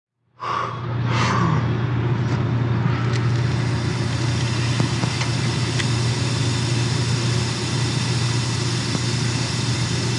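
Ultralight aircraft engine running at a steady speed, a constant low drone with hiss above it, cutting in abruptly about half a second in after a moment of dead silence.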